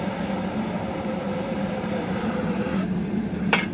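A handheld gas torch burning steadily as it fire-polishes the stem of a glass pumpkin, over a constant low drone. A single sharp click comes near the end.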